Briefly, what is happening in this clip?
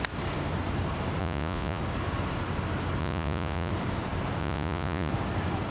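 Steady outdoor city ambience: an even hum of distant traffic.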